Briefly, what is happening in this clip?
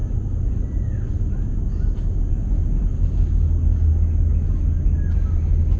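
Outdoor ambience.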